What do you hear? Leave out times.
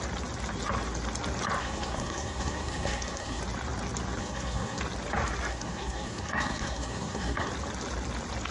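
Pot of goat and vegetable stew bubbling on the stove, with about a dozen sharp pops at uneven intervals as thick bubbles burst at the surface.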